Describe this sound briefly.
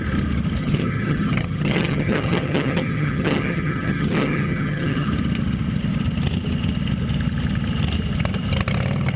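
Chopper motorcycle engine running close by, revved up a few times.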